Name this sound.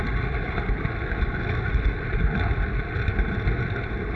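toy train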